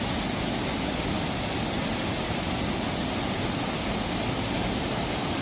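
Waterfall pouring over a rock ledge into a shallow pool, with spray splashing off a boulder: a loud, steady rush of falling water.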